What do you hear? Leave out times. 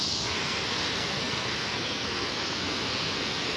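Loud, steady rush of water with no break or rhythm.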